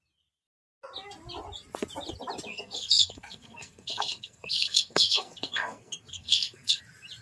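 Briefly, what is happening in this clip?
Chickens.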